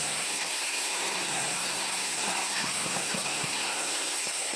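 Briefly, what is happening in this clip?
Star SR20 sliding-head CNC lathe running, turning a brass banjo fitting dry with the coolant off and speeds slowed.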